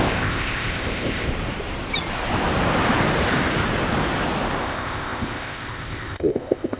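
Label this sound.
pigeons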